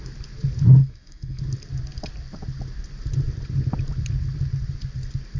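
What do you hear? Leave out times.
Underwater sound picked up by a submerged camera.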